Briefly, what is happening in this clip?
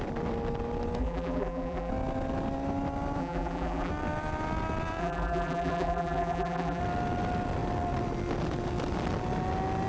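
Sport motorcycle's inline-four engine heard while riding, its pitch rising and falling as the rider accelerates and slows through the bends.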